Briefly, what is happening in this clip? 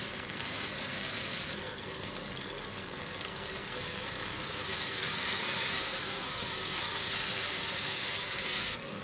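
Kimchi and rice sizzling as they fry in a cast-iron skillet, with a steady sizzle that changes in strength at several cuts and a couple of brief clicks from the utensils.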